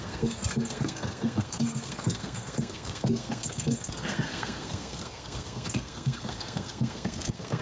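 A team of draft horses walking on wet grass while pulling a sled: irregular muffled hoof thuds, several a second, with harness rattling.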